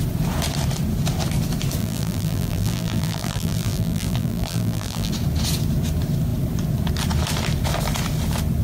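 Crinkling and rustling of foil trading-card pack wrappers, in scattered faint crackles over a steady low hum.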